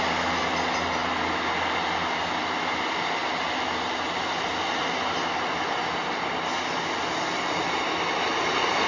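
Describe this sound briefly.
Diesel multiple unit running through the station.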